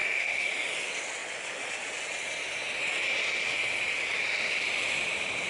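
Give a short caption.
Foam cannon on an electric high-pressure washer spraying snow foam onto a car's bodywork: a steady hiss that swells slightly now and then.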